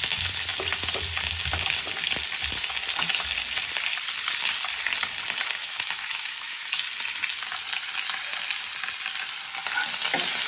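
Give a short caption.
Finely chopped onion sizzling in hot oil with cumin seeds in a nonstick frying pan: a steady high hiss. A flat spatula stirs and scrapes through it.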